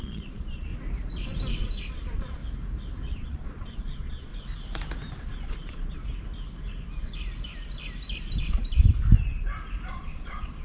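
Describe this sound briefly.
Small birds chirping in quick runs of short notes throughout.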